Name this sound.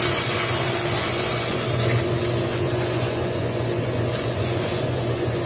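wood lathe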